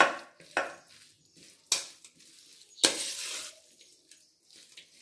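Spoon stirring carrot pieces through pickle masala in a pan: a few sharp clatters of spoon against pan, then a longer scrape about three seconds in.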